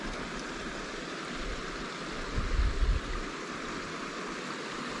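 Steady rush of flowing water, with a brief low rumble of wind buffeting the microphone about two and a half seconds in.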